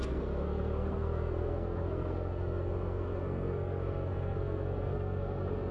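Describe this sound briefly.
Small quadcopter drone's propellers buzzing in flight, a steady multi-tone drone whose pitch shifts now and then as the motors change speed.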